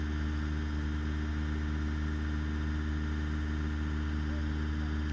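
An engine idling steadily, a constant low hum that does not change in pitch.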